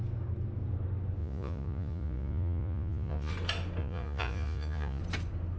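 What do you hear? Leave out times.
Metal tools and bolts being handled while parts are fitted to a generator frame: scattered knocks and clicks.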